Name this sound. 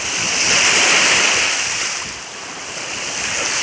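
waves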